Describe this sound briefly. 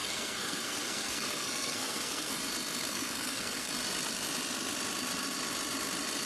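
Peanut processing machinery running: a steady, dense mechanical whir with a hum of motors.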